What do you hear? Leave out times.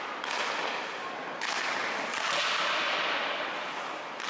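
Ice skate blades scraping and carving across rink ice in a string of sharp pushes and stops, each starting suddenly and trailing off in a hiss, with the echo of a large indoor rink.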